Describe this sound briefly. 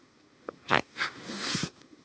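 Scratching and rustling on a fabric duvet.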